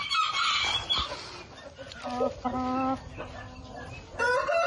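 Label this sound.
rooster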